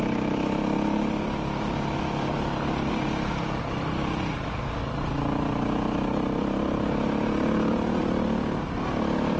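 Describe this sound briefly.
KTM motorcycle engine running while the bike is ridden, its pitch dropping and climbing again and again with throttle and gear changes.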